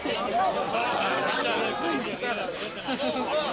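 Many voices calling out at once, overlapping so that no single word stands clear, with a few faint clicks among them.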